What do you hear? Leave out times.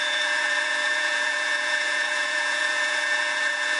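Robust wood lathe running with a steady high whine, with the hiss of a beading tool cutting the spinning hickory blank.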